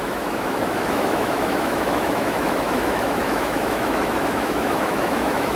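Steady rushing noise of torrential rain and water, even and unbroken throughout.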